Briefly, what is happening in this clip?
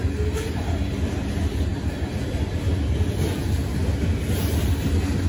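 Train passing close by: a steady, loud low rumble of rolling railroad cars, with no horn.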